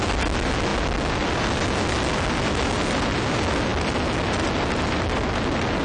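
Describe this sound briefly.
Multi-storey building collapsing in an explosive demolition implosion: a steady, loud rumble of falling structure and debris, mixed with wind noise on the microphone.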